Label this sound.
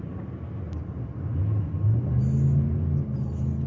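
aerosol spray can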